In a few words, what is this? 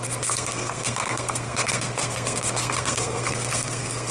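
paper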